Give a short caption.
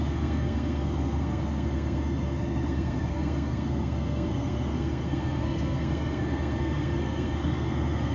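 Boeing 737-800's CFM56-7B jet engines and airflow heard from inside the passenger cabin: a steady, loud rumble with faint engine tones.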